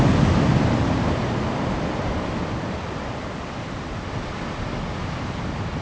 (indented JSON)
{
  "title": "南迴公路 南興, Dawu Township - Sound of the waves",
  "date": "2018-03-23 13:15:00",
  "description": "at the seaside, Sound of the waves\nZoom H2n MS+XY",
  "latitude": "22.31",
  "longitude": "120.89",
  "altitude": "2",
  "timezone": "Asia/Taipei"
}